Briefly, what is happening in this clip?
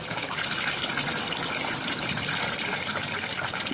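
Steady, faint outdoor background hiss.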